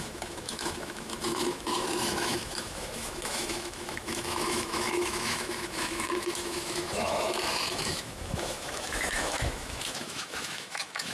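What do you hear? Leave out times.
Utility knife slicing through a thick waterproofing sheet membrane over a foam shower pan to cut out the drain opening: faint, irregular scratching and tearing with small clicks and crinkles of the sheet.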